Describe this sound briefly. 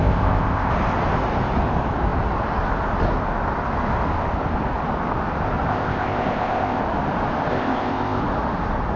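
Steady road traffic on a busy city street, cars driving past.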